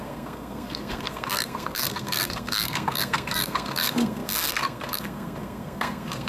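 Dry treats rattling inside a hard plastic treat ball handled by a person: a run of quick rattles, two or three a second, for about three seconds, then a couple more near the end.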